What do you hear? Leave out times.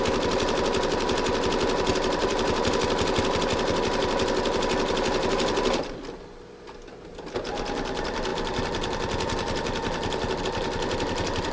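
Sewing machine running at a steady speed, rapidly stitching a fabric-covered rope coil into the side of a rope bowl.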